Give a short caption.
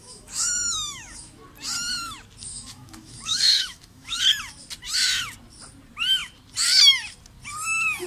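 A kitten meowing over and over.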